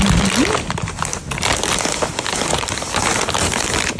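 A plastic snack bag of popcorn crinkling as it is handled: a dense run of crackles that stops shortly before the end.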